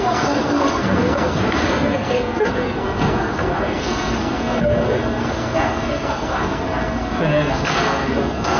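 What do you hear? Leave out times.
Tap water running from a sink faucet into a plastic measuring jug, a steady hiss under voices in a busy kitchen.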